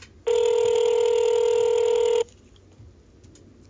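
Telephone ringback tone heard through a smartphone's speakerphone: one steady two-second ring starting about half a second in and cutting off sharply. It signals that the called number is ringing and has not yet been answered.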